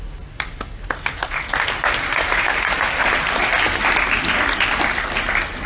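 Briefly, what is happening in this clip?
Audience applause.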